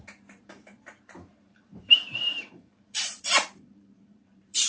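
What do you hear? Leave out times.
Indian ringneck parakeet calling.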